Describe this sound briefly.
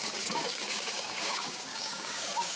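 Outdoor forest ambience.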